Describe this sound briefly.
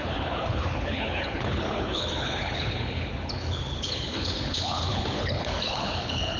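Basketball game on a hardwood gym floor: the ball bouncing and players calling out, all echoing in a large hall.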